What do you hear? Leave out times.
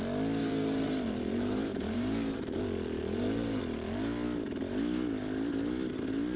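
2019 KTM 300 XC two-stroke dirt bike engine, its revs rising and falling again and again as the throttle is worked on the trail.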